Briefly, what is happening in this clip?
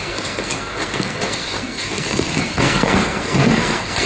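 Fighters scrambling and grappling on a training mat: irregular thuds and scuffling of bodies and feet.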